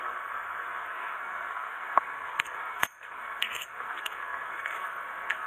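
A few light metallic clicks and taps as small brake caliper parts are handled and fitted by hand, over a steady hiss.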